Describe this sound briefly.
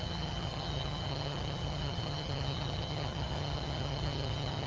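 Steady insect chorus, an unbroken high-pitched trill on two tones, over a low steady rumble.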